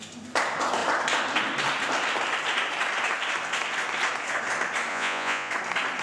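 An audience applauding, with dense clapping that starts suddenly about half a second in and keeps going.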